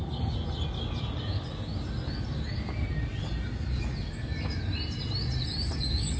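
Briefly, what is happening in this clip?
Jungle soundscape played over the exhibit hall's speakers: many short bird chirps and whistles, with some insect sound, over a steady low rumble.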